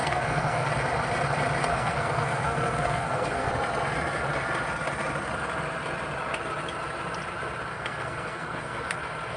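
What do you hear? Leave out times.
Niche coffee grinder's motor running as it grinds a dose of espresso beans: a steady hum with the crunch of grinding.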